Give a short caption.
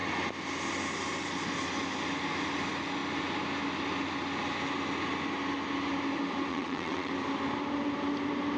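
Komatsu PC200 hydraulic excavator's diesel engine running steadily under working load, with a constant humming note, as it digs and swings bucketloads of broken rock into a dump truck.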